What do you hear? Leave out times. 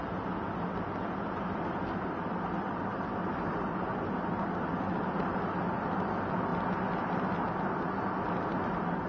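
Engine and road noise heard inside a kei one-box van's cabin while it drives along.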